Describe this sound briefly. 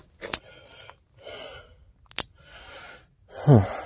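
Heavy, rhythmic breathing of someone forcing a way through thick dry brush.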